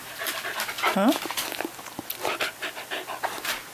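A Shetland sheepdog panting as it trots up close, with its nails ticking on the hardwood floor.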